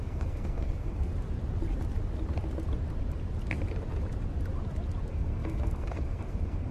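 Steady hissing noise with a deep low rumble underneath and many small scattered clicks and ticks, like rain, with one sharper tick about three and a half seconds in. It is the audible layer of a subliminal track, under which spoken affirmations are mixed.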